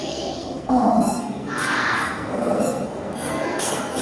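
A group of young children chanting phonics letter sounds and words together, one short call about every second.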